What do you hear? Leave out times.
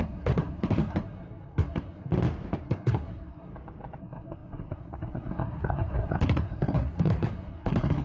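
Fireworks.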